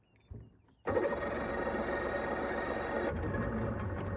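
Mercury outboard motor being started: a short crank about half a second in, then the engine catches about a second in and runs steadily.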